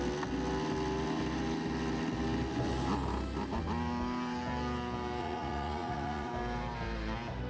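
Small two-stroke pocket-bike engine fitted to a motorized Bobby Car, running and being throttled as it rides off, its pitch rising and falling with the throttle. It switches abruptly to a steadier note near the end.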